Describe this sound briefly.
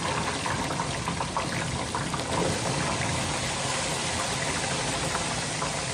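Hot oil in a large aluminium pan deep-frying crinkle-cut fries, a dense, steady sizzle.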